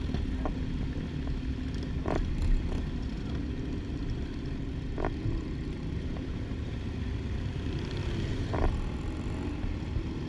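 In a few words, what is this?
motorcycle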